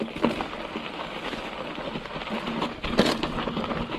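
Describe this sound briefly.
Hardtail mountain bike rolling over dry grass and loose rock.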